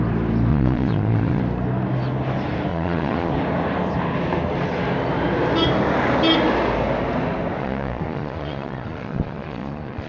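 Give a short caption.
Street traffic.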